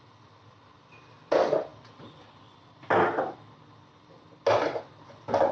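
Four sharp clatters of kitchenware being handled at a kitchen sink, each dying away within half a second, spaced about a second and a half apart.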